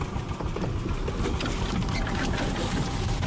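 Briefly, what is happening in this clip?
Golf cart driving along a rough, overgrown trail: a steady low rumble of the ride.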